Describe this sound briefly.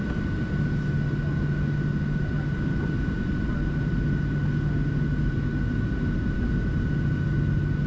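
Cabin noise inside a Boeing 737-700 airliner.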